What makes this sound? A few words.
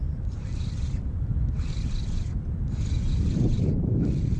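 fishing reel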